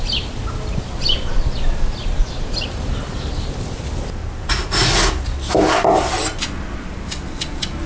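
Kitchen knife shaving the peel off a daikon radish: a few rough, rasping scrapes about four and a half to six and a half seconds in, after faint light chirps at the start.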